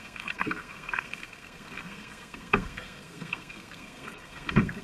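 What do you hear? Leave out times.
Racing canoe paddles stroking through the water, with steady splashing and water hiss along the hull, picked up by a camera on the deck close to the water.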